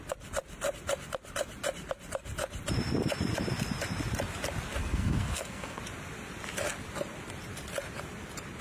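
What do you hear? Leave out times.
Cleaver chopping leafy greens and red chillies on a wooden chopping block.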